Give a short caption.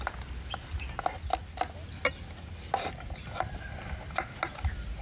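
Kitchen knife dicing carrot on a wooden cutting board: irregular sharp taps, sometimes two or three in quick succession.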